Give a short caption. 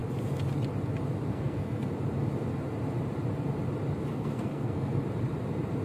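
Steady cabin noise of an airliner in flight, heard from inside the passenger cabin: an even, low drone of engines and airflow that holds at one level without change.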